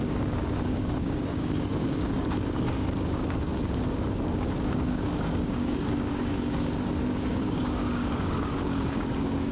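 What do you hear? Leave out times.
Briggs & Stratton LO206 four-stroke single-cylinder kart engine running hard at race speed, heard on board. Its pitch drops as it slows into corners and climbs again as it pulls out, a couple of times.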